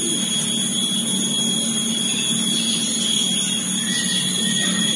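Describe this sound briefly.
Steady, shrill drone of insects (cicadas), unbroken and even in level, with a low hum beneath.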